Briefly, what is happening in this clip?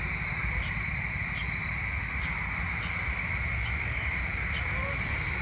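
Evening chorus of crickets.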